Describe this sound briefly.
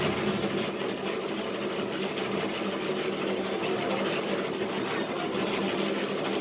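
Engine-driven concrete mixer running steadily.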